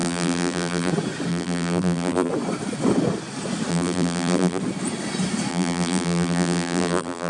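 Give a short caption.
Freight cars of a manifest train rolling past: steel wheels running on the rails with a continuous rumble and repeated clatter.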